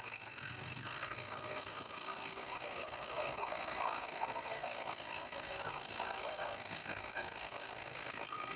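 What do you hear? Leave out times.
Fat bike's rear wheel spinning free after being turned by the pedal crank, its freewheel ratchet clicking and the chain running, with no tyre rubbing on the fender.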